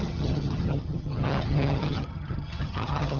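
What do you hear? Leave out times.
Downhill mountain bike ridden fast over a rough, rocky trail: wind buffeting a helmet-camera microphone, with tyre rumble and the bike rattling and knocking over rocks and roots.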